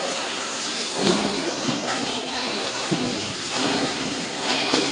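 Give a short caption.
Several electric short course RC trucks racing: the motors whine up and down as the cars accelerate and brake, with tyre noise on a concrete floor.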